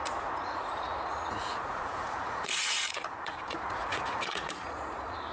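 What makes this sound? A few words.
bike freehub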